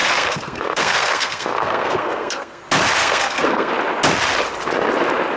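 Gunshots fired in quick succession: about five sharp reports, one to two seconds apart, each followed by a long rolling echo.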